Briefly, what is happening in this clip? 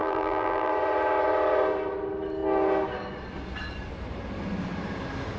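Amtrak passenger train, led by GE P42DC and P40DC diesel locomotives, sounding its air horn at a grade crossing: a short blast.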